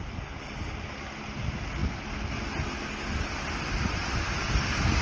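Wind buffeting the microphone over the wash of water churned up by a flatbed van towing a caravan through floodwater, with the van's engine running underneath.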